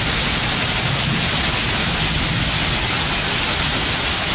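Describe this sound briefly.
Steady rain with several low rolls of thunder.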